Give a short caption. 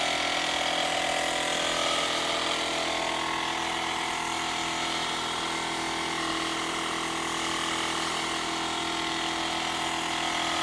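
Air compressor running steadily, supplying a spray-painting job, with a broad hiss over its motor hum.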